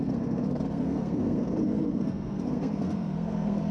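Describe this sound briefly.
Dirt bike engine under way on a trail, rising and falling with the throttle, with a few brief lulls where the throttle is shut off.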